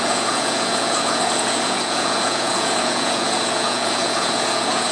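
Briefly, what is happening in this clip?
Steady hum and rush of a reef aquarium's running equipment, its pumps and circulating water, with a faint steady high whine above it.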